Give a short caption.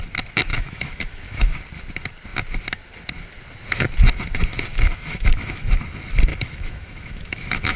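Wind buffeting the microphone, with waves washing against the breakwater rocks, while walking on a concrete breakwater; a few sharp knocks stand out now and then.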